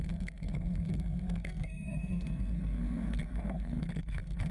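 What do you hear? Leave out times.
Steady low rumble of wind buffeting the mic and tyres rolling on a dirt and gravel track, picked up by an action camera on a moving mountain bike.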